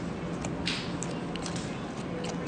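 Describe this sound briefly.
Fluffy pink slime being squished and worked in the hands close to the microphone: scattered faint clicks and small wet pops, over a steady low hum.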